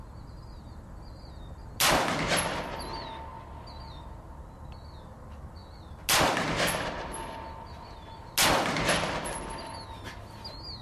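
Del-Ton AR-15 semi-automatic rifle fired in single, slow, aimed shots: three shots a few seconds apart, each followed by an echo that dies away over about a second.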